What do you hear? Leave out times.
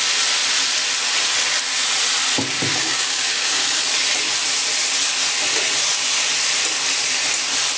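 Sliced green banana and potato pieces sizzling steadily as they fry in a wok, with a spatula stirring and scraping through them.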